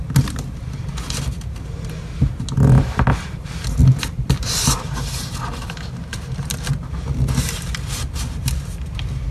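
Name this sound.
paper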